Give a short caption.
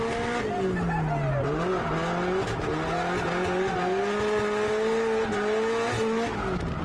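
Drift car's engine heard from inside the cabin, held high in the revs.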